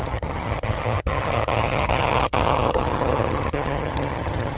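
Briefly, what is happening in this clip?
Road traffic noise.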